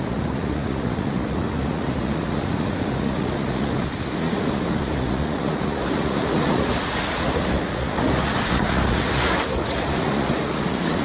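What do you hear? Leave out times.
Creek whitewater in high flood flow, a loud steady rush of rapids heard from a kayak's bow as it paddles down them.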